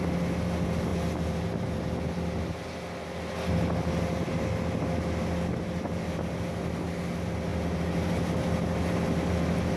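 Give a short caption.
Towing boat's engine running steadily, a constant drone with the rushing churn of the wake and wind on the microphone.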